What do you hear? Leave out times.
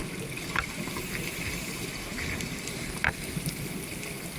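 Scuba breathing heard underwater through a regulator.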